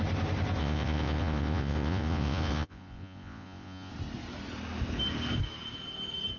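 A vehicle engine idling close by, a loud, fast, steady low throb that cuts off abruptly a little past two seconds in. After that there is a quieter outdoor background, with a thump and a brief thin high tone near the end.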